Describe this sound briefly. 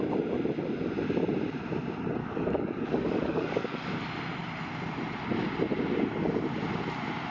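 Claas Dominator 208 combine harvester working under load in sunflowers: a steady drone of diesel engine and threshing machinery that rises and falls a little.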